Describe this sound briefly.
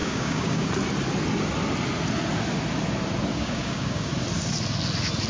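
Steady low hum of a running vehicle engine under outdoor background noise.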